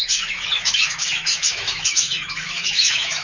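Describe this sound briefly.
A flock of budgerigars chattering, with a dense, continuous stream of short squawks and chirps from many birds at once.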